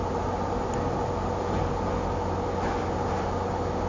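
Steady background hum and hiss of the recording with no speech: an even noise with a low hum and a faint constant higher tone running through it, unchanging.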